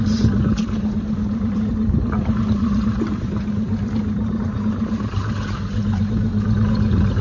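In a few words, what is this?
boat motor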